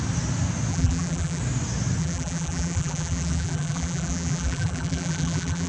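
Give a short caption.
Steady outdoor background noise: a low rumble with a high hiss above it.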